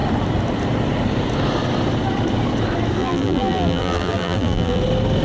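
Small engine running steadily with a low rumble.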